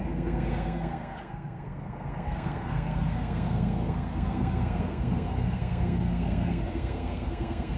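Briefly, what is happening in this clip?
Car engine and tyre noise heard from inside the cabin while driving: a steady low drone whose engine tones shift in pitch a few times.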